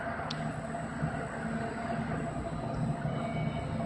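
Steady mechanical din of an ABA double-screw HDPE film blowing machine running, a continuous low hum with a few steady higher tones. A brief sharp tick sounds about half a second in.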